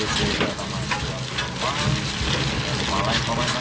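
A man's voice over a loud, steady rough noise dotted with many small clicks.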